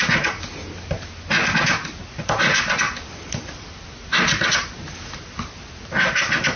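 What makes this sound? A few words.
scratch-off ticket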